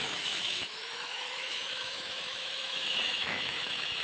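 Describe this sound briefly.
Light ticks and scrapes of a scriber marking a steel strip.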